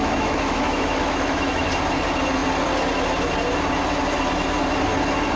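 X 2200-series diesel railcar running along the line, heard from inside the carriage: a steady engine drone mixed with the rolling noise of wheels on rail.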